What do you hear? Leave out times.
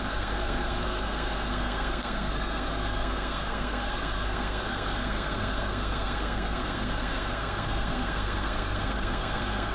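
A loud, steady hum and hiss that never changes.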